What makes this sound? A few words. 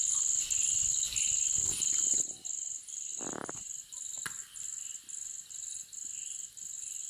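cricket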